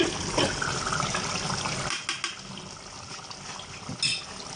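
A spoon clicking against a bowl and swishing through yogurt mixed with mint chutney as it is stirred. About two seconds in come a few sharp clicks, then a quieter stretch of faint wet bubbling from chicken karahi simmering in a clay pot.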